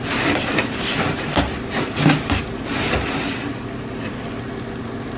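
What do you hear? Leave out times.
Hand rummaging through fabric scrunchies in an open cardboard box.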